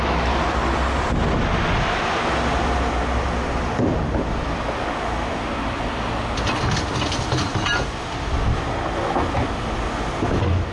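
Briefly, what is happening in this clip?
Steady rumble of running machinery with a low hum, broken by a few light metallic clinks and rattles, typical of scrap metal being handled.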